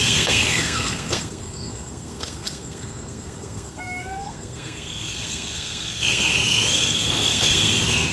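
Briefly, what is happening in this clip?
Cat meowing.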